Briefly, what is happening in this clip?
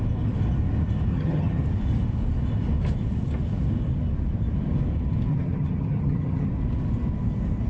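Interior noise of an Italo high-speed train running at speed.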